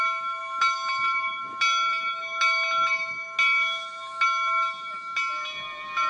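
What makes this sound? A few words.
steam locomotive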